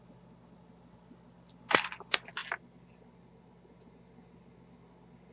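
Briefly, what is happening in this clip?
Beads clicking against each other and the tray as they are handled.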